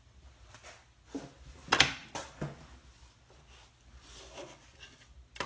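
Large clear plastic drafting triangle handled on paper over a wooden desk: a few sharp knocks and taps, loudest about one and a half seconds in. A brief scraping slide as the paper and triangle are turned, then two more taps near the end.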